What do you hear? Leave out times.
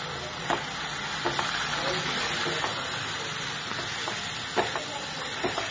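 Onion-ginger-garlic paste, chopped tomato and ground spices sizzling in hot oil in a non-stick kadai. A silicone spatula stirs the masala, scraping and tapping the pan in short, irregular clicks.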